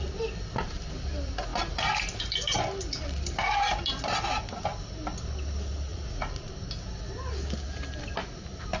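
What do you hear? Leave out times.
Plantain dough pastries frying in a pan of hot oil, with a metal slotted spatula scraping and clinking against the pan as pieces are turned and lifted out. Sharp clinks come at irregular moments throughout.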